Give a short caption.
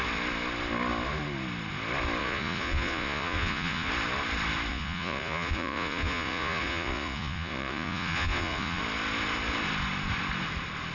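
Motocross bike engine heard from a helmet-mounted camera, revving up and falling back again and again as the rider accelerates and shifts around a dirt track.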